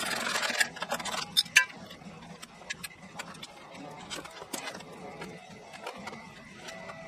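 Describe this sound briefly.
Small metal parts being handled during hand assembly of a band sawmill: scattered clicks and ticks of bolts, nuts and tools.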